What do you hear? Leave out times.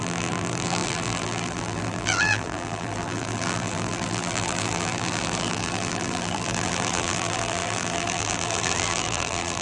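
Small waves lapping gently on a sandy shore under a low steady hum, with gull calls.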